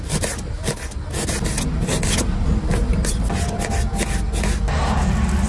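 Small knife cutting through red onions, a quick irregular run of crisp cuts and scrapes as the pieces drop into a steel bowl. About four and a half seconds in it gives way to softer scraping of a knife peeling garlic cloves. A steady low hum runs underneath throughout.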